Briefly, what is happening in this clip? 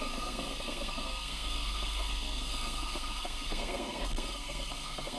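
CNC plasma torch cutting 1 mm sheet metal at 17 amps.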